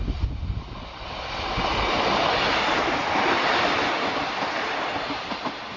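Class 155 Sprinter two-car diesel multiple unit passing close by: a rush of wheel and rail noise that swells to its loudest around the middle as the coaches go past, then begins to fade near the end.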